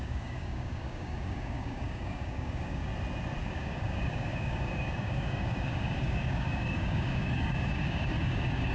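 Boeing 747SP's four jet engines, one of them a Pratt & Whitney Geared Turbofan demonstrator, at takeoff power during the takeoff roll. It is a deep rumble with a thin high whine, growing steadily louder as the jet comes closer.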